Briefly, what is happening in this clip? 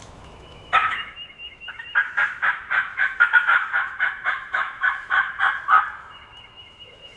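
Turkey calling.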